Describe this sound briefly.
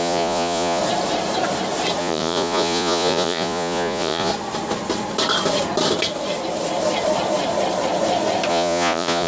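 Metal ladle clanking and scraping against a wok as fried rice is stir-fried.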